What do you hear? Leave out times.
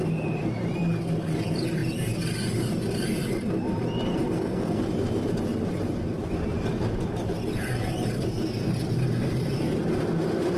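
Small family roller coaster train running along its track: a steady rumble of the wheels on the rails, with brief high squeals now and then.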